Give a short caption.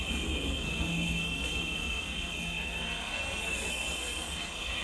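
A steady mechanical drone: a constant high whine over a low rumble.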